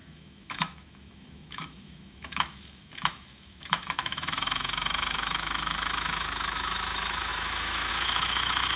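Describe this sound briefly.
Small brass Opitec model steam engine with a single cylinder and flywheel: a few sharp clicks.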